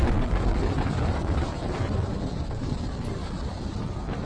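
Wind buffeting a microphone held out the side window of a moving GMC Syclone pickup, over steady road and engine noise. The noise eases slightly after the first second.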